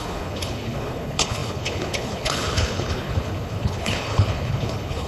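Badminton rally: rackets striking the shuttlecock in four sharp cracks about a second apart, with players' shoes thudding on the court floor.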